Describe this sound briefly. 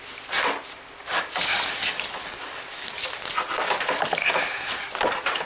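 Chimney inspection camera and its cable rubbing and scraping against the inside of a heavily sooted wood-stove flue pipe as it is fed down, in irregular rasping bursts with occasional sharp clicks.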